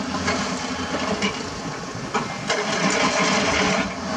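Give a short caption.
Caterpillar hydraulic excavators working limestone.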